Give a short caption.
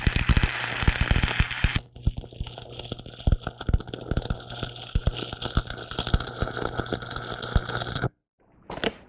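Stick welding.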